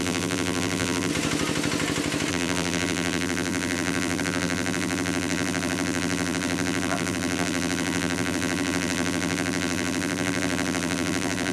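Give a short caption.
A small engine running steadily at one constant speed, driving the pump that drains the water from the pond.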